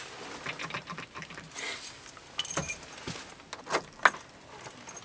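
Ignition key and key ring jangling, with a series of light clicks and rattles as a hand handles the key in the steering-column ignition switch; the sharpest click comes a little past four seconds in.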